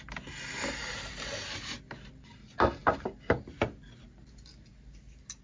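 Blade of a wooden marking gauge scraping along a wooden board as the gauge is slid along the edge to scribe a line. About two and a half seconds in come four sharp knocks in quick succession, which are the loudest sounds.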